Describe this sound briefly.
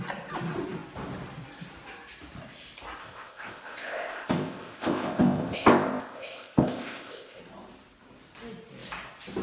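A dog searching among cardboard boxes on a tiled floor: irregular knocks, scrapes and rustles of the boxes being bumped, stepped on and shifted, coming in clusters with quieter gaps between them.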